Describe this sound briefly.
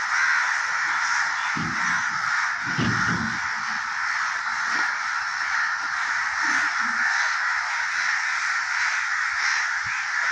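A dense, unbroken din of many birds calling at once, as from a large flock close by.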